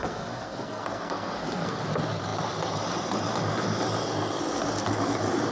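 Model electric multiple-unit train running past on garden model railway track, with a steady hum and irregular sharp clicks, growing slightly louder as it draws near.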